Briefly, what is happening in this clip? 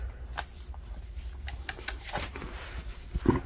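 A thick cardboard board book being handled: soft rubbing and light taps of its stiff pages and lift-the-flaps.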